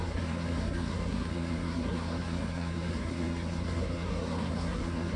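A steady low hum with a faint hiss over it.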